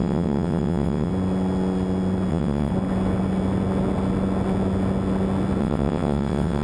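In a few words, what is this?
model airplane motor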